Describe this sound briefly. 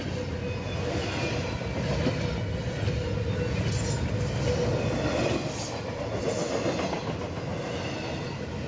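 CSX diesel freight locomotive's multi-note air horn sounding three blasts for the crossing.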